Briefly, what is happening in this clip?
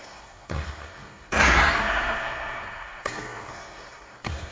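Basketball shots and bounces on a hardwood gym floor.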